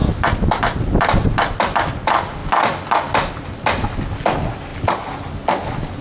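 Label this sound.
knocking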